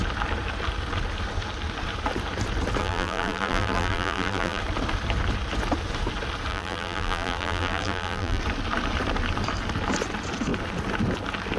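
Wind buffeting the microphone of a moving bicycle, a steady deep rumble, mixed with a dense crackle of bicycle tyres rolling over an unpaved path.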